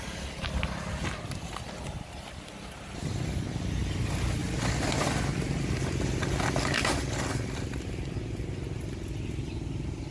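Woven plastic sack rustling and crinkling as it is handled and filled, loudest in a sharp burst about two thirds of the way through. A steady low motor hum starts about three seconds in and carries on underneath.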